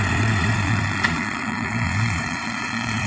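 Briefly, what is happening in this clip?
A tractor's diesel engine runs steadily with a low note while it pulls a trailer loaded with soil.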